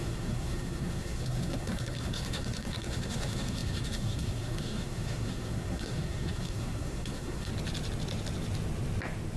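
Watercolor crayon scratching over embossed cardstock in many quick, faint strokes, with one sharper tap near the end.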